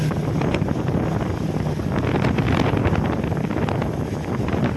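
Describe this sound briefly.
Motorboat engine running steadily under way, a low drone with wind buffeting the microphone and water rushing past.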